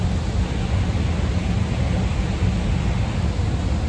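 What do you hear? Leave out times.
Steady running noise of a CTA 5000-series rapid-transit car heard from inside the car: a constant low rumble of wheels on rails and traction motors as the train travels between stations.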